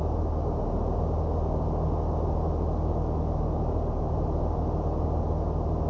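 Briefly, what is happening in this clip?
Citabria 7ECA's piston engine and propeller in flight, a steady low drone with a few even engine tones and no change in power.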